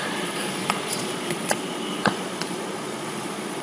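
A faint handful of short, sharp computer mouse and keyboard clicks, spaced irregularly, the loudest about two seconds in, over a low steady room hiss.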